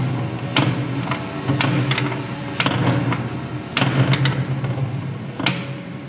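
Engine-assembly machinery turning a crankshaft with its connecting rods fitted: sharp metallic clanks about once a second over a steady mechanical hum.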